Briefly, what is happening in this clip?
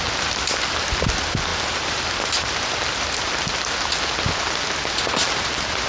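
Steady rain falling in a forest, with scattered louder individual drops striking close by.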